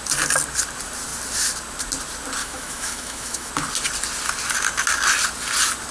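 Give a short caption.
Cardstock strips sliding and rustling as they are woven over and under through a slotted cardstock sheet, with irregular sharp clicks and taps of card against a cutting mat, over a steady background hiss.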